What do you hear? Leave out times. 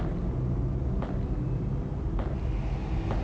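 Dark horror-film soundtrack drone.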